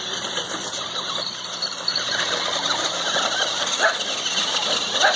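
Small dog barking twice, short sharp barks in the second half, over the steady whine of an electric 1/10-scale RC stadium truck running across snow.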